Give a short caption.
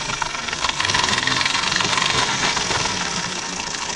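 Tractor diesel engine running steadily on a blend of 80% jatropha biodiesel and 20% fossil diesel.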